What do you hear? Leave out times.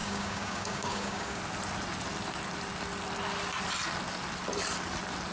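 A chicken, vegetable and ramen noodle stir-fry frying in a stainless steel pot as it is stirred and tossed with a metal utensil. A steady frying sound runs under occasional sharp clinks and scrapes of the utensil against the pot.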